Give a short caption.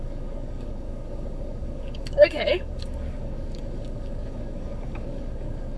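Steady low hum inside a car cabin, with faint eating sounds from a burger being bitten and chewed.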